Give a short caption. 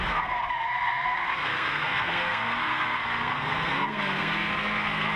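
Turbocharged Mazda Miata's four-cylinder engine revving up and down over and over as the tyres squeal steadily through long drifts.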